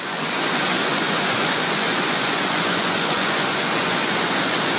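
Waterfall cascading over rocks in a mountain creek: a steady rush of white water that swells up over the first half second and then holds even.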